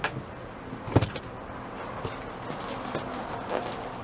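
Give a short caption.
Clear plastic bag of Styrofoam packing material being handled and squeezed: a continuous crinkling rustle with scattered sharp crackles.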